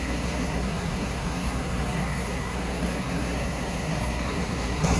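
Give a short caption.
Steady low drone of idling bus diesel engines across the yard.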